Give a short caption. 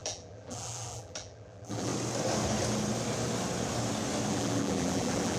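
Early-1950s Lionel Santa Fe F3 diesel model trains (2343 and 2353, two motors each) running together on an O-gauge layout: a loud, steady whir and rattle of motors, gears and wheels on the rails over a low hum, growing louder as it goes. It opens with a few short bursts of sound before the steady running sets in.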